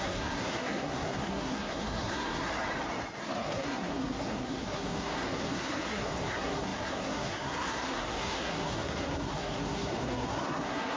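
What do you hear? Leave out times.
Double-stack container freight train rolling past: a steady rumble and rattle of the well cars' wheels on the rails.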